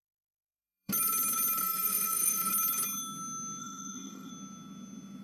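Old rotary telephone's bell ringing: starting suddenly about half a second in, the clapper rattles rapidly against the bells for about two seconds, then the bells ring on and fade.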